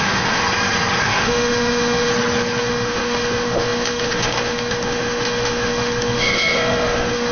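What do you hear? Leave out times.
Steady hum of commercial kitchen machinery running, two tones an octave apart over a noisy background, with a few light knocks and clinks of utensils.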